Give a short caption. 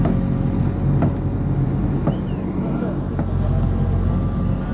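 Diesel engine of a backhoe loader running steadily.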